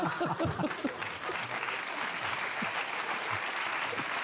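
Studio audience applauding, with laughter in the first second.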